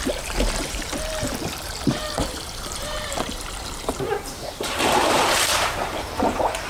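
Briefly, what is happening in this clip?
Water trickling and splashing.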